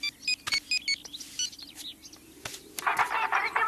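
Mobile phone keypad beeps as a number is dialled: a quick run of short, high beeps in the first second or so.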